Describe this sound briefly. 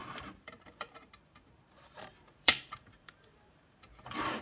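Hands handling the metal case of an ATX power supply and small hardware: scattered sharp clicks and knocks, about six of them, with bursts of rubbing and scraping in between.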